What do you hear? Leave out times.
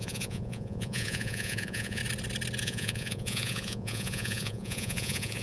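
Flat metal scraper blade scraping cosmoline-soaked wood from a Lee Enfield rifle handguard, in repeated rasping strokes with brief pauses between them. This is the cosmoline-laden surface layer being scraped off the wood.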